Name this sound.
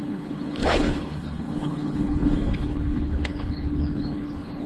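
fishing rod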